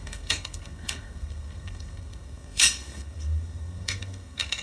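Plastic clicks and taps from a camera tripod being handled while a part is fitted onto it, with one loud sharp snap about two and a half seconds in.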